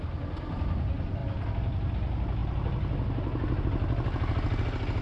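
A motorcycle engine idling close by, a steady low running sound with a fast even pulse, getting louder about a second in.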